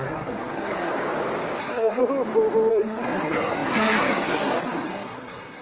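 Heavy surf breaking and washing around in the shallows: a steady rush of foaming water, with a louder crash of a wave about three and a half seconds in.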